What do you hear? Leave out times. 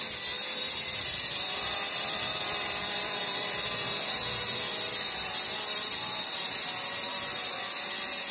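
Holy Stone HS120D quadcopter's motors and propellers buzzing with a steady high whine as it flies low.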